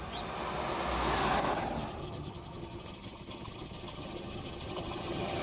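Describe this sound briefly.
Abrasive paper rubbing and scraping the metal contacts of a Jeep Cherokee's neutral safety switch to clean off grime and corrosion.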